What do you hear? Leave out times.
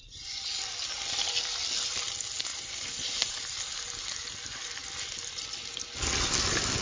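Chicken breast frying in olive oil in a cast-iron skillet.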